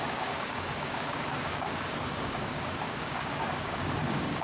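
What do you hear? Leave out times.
Heavy thunderstorm downpour: a steady hiss of rain.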